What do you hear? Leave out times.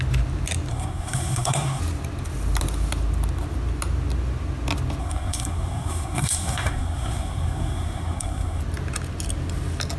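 Scattered small clicks and light scrapes of a pry tool working under a phone's charging-port board and lifting it out of the plastic frame.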